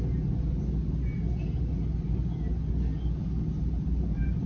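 Steady low background rumble, with no clear event standing out.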